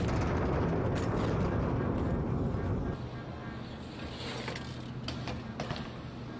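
BMX bike being ridden: a loud rough rush that fades over about three seconds, then a steady low rolling hum with several sharp clicks and knocks.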